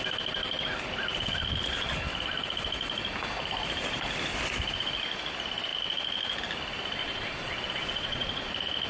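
Frogs calling at dusk: a short, slightly rising trill repeated every second or so. A single sharp click sounds about four and a half seconds in.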